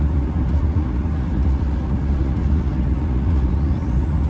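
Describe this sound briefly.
Steady road noise heard inside a moving car's cabin: tyres running on a snowy highway, under the car's low engine drone.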